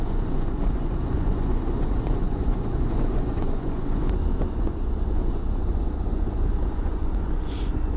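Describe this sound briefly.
A Harley-Davidson Ultra Limited touring motorcycle's V-twin engine running on the move, along with road noise.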